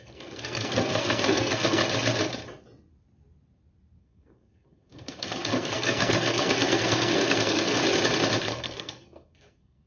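Sewing machine stitching a turned-under fabric edge, running in two bursts: a short one of about two and a half seconds, then a pause, then a longer run of about four seconds. A few light clicks follow near the end.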